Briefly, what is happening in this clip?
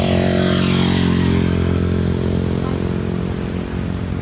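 Road traffic in a slow queue: motor vehicle engines idling steadily.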